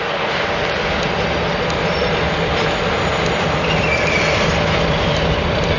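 Baldwin S12 diesel switcher's engine running as it hauls boxcars slowly along the track, growing louder as it approaches. A faint wheel squeal comes in about three and a half seconds in.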